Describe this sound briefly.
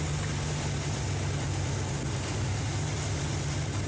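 Vehicle engine running steadily under way, with wind buffeting the microphone.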